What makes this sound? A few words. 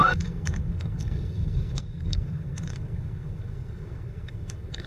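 siren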